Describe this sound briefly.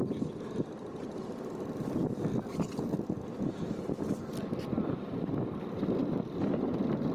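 Wind buffeting the microphone on a boat's open deck, in uneven gusts, over the boat's engine running underneath.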